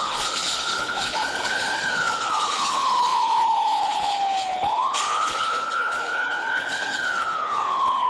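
Emergency-vehicle siren on a slow wail, rising and then falling in pitch about every five seconds, twice through, over a steady noisy background.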